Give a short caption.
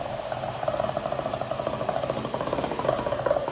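Stick hand blender running in a glass bowl of cupcake batter: a steady whir with a low hum and many short clicks and knocks.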